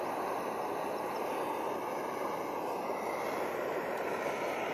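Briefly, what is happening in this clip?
Wind and road noise from riding an adventure motorcycle.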